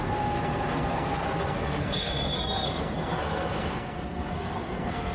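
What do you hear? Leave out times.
Steady crowd noise at a game.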